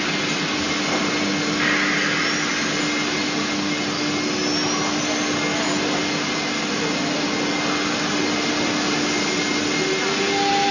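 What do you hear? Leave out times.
CNC router spindle running steadily while routing an MDF door panel, over the rush of the dust extraction drawn through its hood.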